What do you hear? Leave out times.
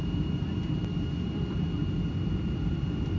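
Jet airliner cabin noise from a window seat over the wing of a Boeing 737 on its landing approach: a steady low rumble of the turbofan engines and the air flowing past, with a thin steady whine above it.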